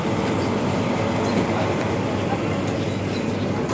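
Busy outdoor promenade ambience: a steady low rumble with faint, indistinct voices of passers-by.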